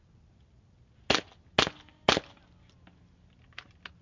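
Three suppressed shots from a semi-automatic .22LR rifle fired through a home-built aluminum monocore suppressor, about half a second apart, each a sharp crack with a short tail. The noise of the semi-auto action cycling and gas leaking out adds to each shot.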